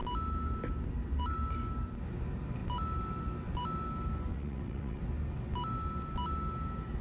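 Repeated beeping: a short lower note steps up to a longer held higher tone, about six times in uneven pairs, over a steady low rumble.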